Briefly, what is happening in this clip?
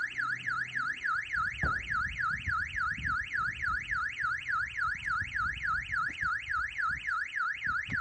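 Car alarm siren on a Fiat 595 Abarth, a Clifford 330 X Series system, sounding a loud, fast rising-and-falling warble.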